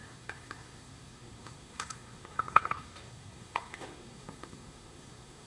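Light metallic clicks and taps as an aluminium float bowl is fitted against a Honda CX500 carburetor body and the carburetor pair is handled on the bench. The clicks are scattered, with a quick run of them about halfway through.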